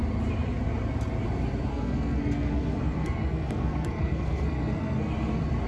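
Steady low rumble of a moving city bus heard from inside the cabin, engine and road noise together, with a faint steady high whine.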